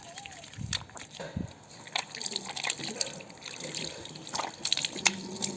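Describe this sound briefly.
Water splashing and trickling, with small clicks and knocks of things being handled.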